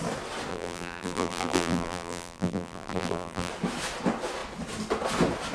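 Cardboard carton and its packing rustling, scraping and knocking as a heavy KitchenAid stand mixer in its box is tilted and worked out, with a few short squeaks among the handling noises.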